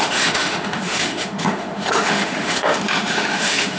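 Thin cardboard from an unrolled toilet-paper tube crinkling and crackling in the hands as it is pulled apart and flattened, in irregular sharp crackles.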